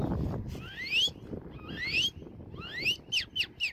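Clear whistled notes sliding up in pitch: two slow rising slides about a second apart, then a quick run of short up-and-down notes near the end. A low rush, like wind on the microphone, sits at the very start.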